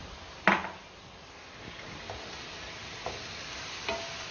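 Chopped tomatoes and bitter gourd frying in a stainless steel pan, sizzling steadily while a wooden spatula stirs them. There is a sharp knock about half a second in and a few lighter taps later.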